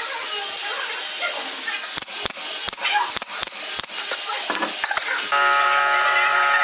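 Workshop handling sounds: a run of sharp clicks and knocks as pine frame pieces and a pneumatic nail gun are handled, then a steady buzzing hum for about two and a half seconds near the end.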